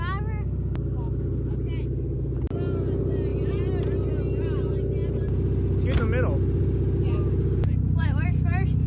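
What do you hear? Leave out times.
1971 Volkswagen Beetle's air-cooled flat-four engine running as the car is driven, its pitch stepping up and down with the throttle.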